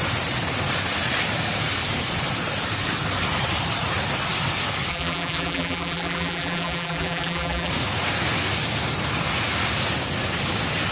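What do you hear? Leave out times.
Erickson S-64 Air-Crane helicopter's twin turboshaft engines running steadily, a constant turbine whine over the rush of the engines and rotor.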